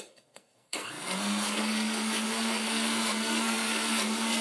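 Electric mixer grinder (mixie) with a small steel jar starting up about a second in and quickly rising to a steady, loud high-speed whir as it grinds minced chicken, spices and egg into a paste. A few light clicks of the jar and lid being handled come before the motor starts.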